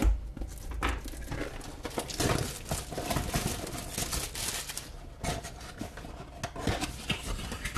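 Plastic shrink-wrap being cut, crinkled and torn off a cardboard trading-card box, then the box's cardboard flap pulled open. The sounds are irregular rustles and scrapes, with one sharp snap near the end.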